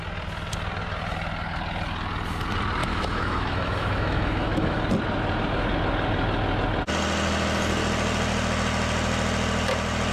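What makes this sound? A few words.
tractor engine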